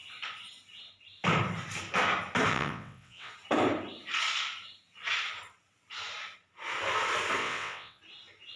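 Long-handled broom sweeping a tiled floor: a run of irregular brushing strokes, with a few sharper knocks in the first half as the broom strikes the floor.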